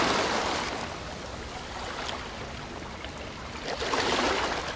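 Ocean surf: a steady rushing wash of waves that swells at the start and again about three and a half seconds in.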